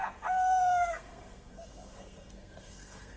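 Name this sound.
rooster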